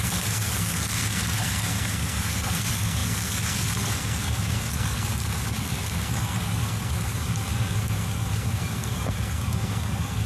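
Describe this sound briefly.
Stir-fried noodles sizzling in a frying pan over a steady low hum, with a few light clicks of a wooden spatula against the pan.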